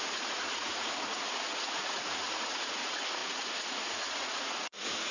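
Loud, steady rush of falling water from a waterfall close by. It cuts out for a split second about four and a half seconds in.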